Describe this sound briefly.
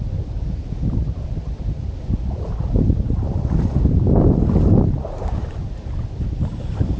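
Wind buffeting the microphone.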